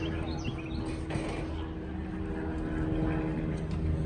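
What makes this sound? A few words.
crowd chatter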